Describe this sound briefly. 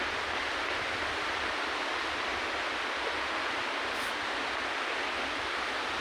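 Steady rushing of water.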